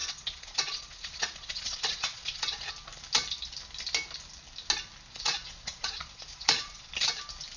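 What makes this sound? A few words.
frying egg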